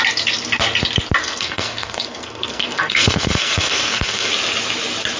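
Whole spices popping and crackling in hot oil in an aluminium kadai, then about two and a half seconds in chopped onions go into the oil and it breaks into a steady, loud sizzle with a few more pops.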